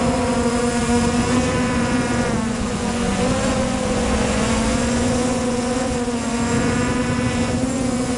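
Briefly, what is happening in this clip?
MJX Bugs 3 quadcopter's brushless motors and propellers whining in flight, heard from a camera mounted on the drone.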